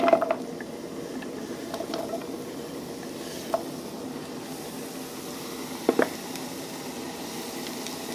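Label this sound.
frying pan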